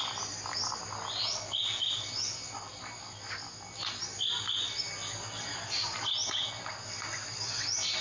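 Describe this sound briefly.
Bird chirps repeating throughout, short calls coming in clusters, over a steady, high insect drone.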